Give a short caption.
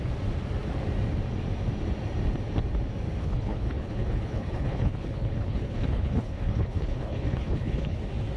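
Off-road 4x4's engine running at a steady drone, heard from inside the cab while driving slowly through deep snow.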